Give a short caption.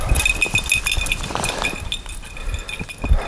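Footsteps crunching and thudding through deep snow as a dog bounds and a person walks.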